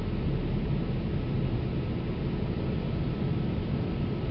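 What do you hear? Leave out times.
Steady cabin noise of a Boeing 787 Dreamliner in cruise: an even rush of airflow and engine noise, heaviest in the low end, with a faint steady whine over it.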